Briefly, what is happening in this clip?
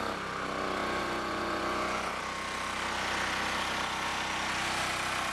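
A portable gasoline generator's engine running on charcoal wood gas (producer gas) from a gasifier, with a steady, even hum that marks a stable run on the gas.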